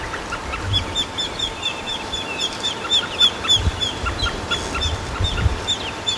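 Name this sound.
duck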